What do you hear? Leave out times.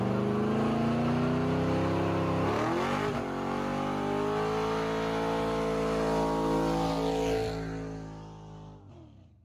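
Chevrolet C20 pickup's 350 small-block V8 revving hard through a burnout.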